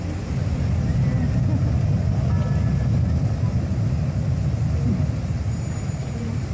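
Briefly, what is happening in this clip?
A large metal Cyr wheel rolling and spinning on stone paving, a low rumble that swells and eases as the wheel speeds up and slows.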